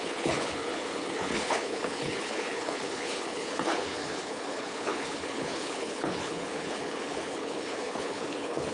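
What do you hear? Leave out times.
Eggplant curry sizzling in a frying pan as it is stirred, with occasional sharp clicks of the spatula against the pan.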